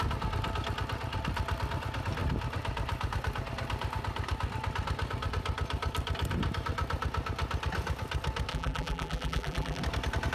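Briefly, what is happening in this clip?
Single-cylinder diesel engine of a walk-behind two-wheel tractor running steadily under load as it pulls a plow through dry soil, its straight exhaust giving a fast, even string of pops.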